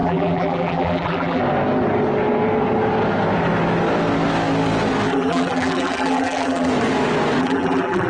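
A pack of IMCA stock cars racing on a dirt oval, their V8 engines running at full race pace with several engine notes overlapping, rising and falling as the cars go through the turns.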